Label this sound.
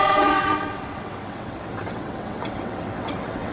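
diesel locomotive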